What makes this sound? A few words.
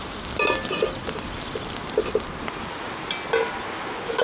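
wood fire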